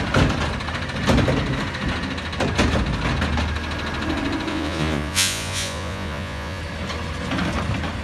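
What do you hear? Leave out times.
Autocar ACX garbage truck with a McNeilus ZR automated side-loader arm working: the engine runs and rises and falls as the hydraulic arm sets a cart down and retracts, with knocks and clanks.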